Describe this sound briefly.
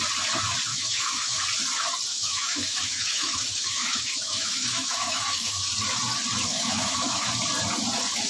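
Flour-dusted red snapper heads frying in hot oil in a wok: a steady sizzle with scattered sharp pops and crackles.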